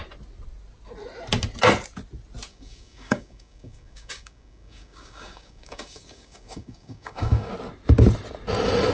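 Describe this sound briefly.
Cardboard watch boxes handled with gloved hands.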